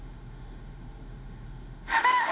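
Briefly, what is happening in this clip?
Steady low rumble of truck background noise carried over a CB radio link and heard through the receiving radio's external speaker.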